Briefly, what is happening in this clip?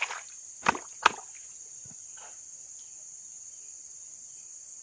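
Steady high-pitched insect chorus of crickets.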